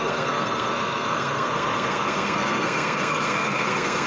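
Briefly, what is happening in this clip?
Metal lathe running steadily while a boring bar cuts a step inside a bore in 1018 steel: an even hiss of the cut over the steady hum of the lathe's motor and gearing.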